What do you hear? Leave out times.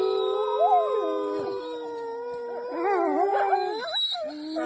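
A person howling through cupped hands in a long steady note, joined by several wolves howling together.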